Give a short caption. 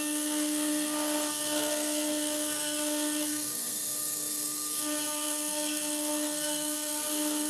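CNC router spindle running with a steady high whine as its bit engraves into blue melamine-faced particleboard.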